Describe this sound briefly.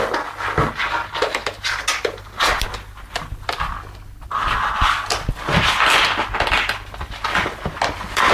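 A cat squeezing and wriggling into a small cardboard carton: irregular scraping and rustling of cardboard and claws, with a few sharp knocks as the box is bumped.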